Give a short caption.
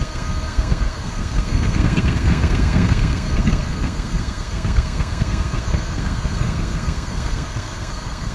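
Ski boat engine running steadily at towing speed, over the rush of the wake and wind, with a few steady tones humming through.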